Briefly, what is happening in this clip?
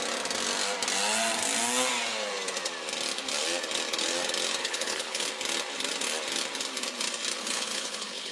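Small petrol engine, likely driving the lure-coursing machine that reels in the lure line, revving up and down over and over as the lure is pulled ahead of the running dogs.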